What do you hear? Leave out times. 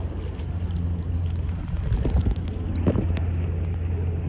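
Heavy wind rumble on the microphone over sloshing sea water.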